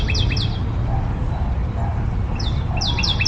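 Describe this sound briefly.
A bird chirping in runs of quick, short falling notes, over steady low background noise.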